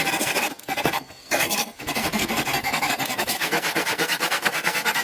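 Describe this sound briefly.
Repeated sharp chopping and knocking blows on wood and bamboo, with a machete cutting bamboo poles.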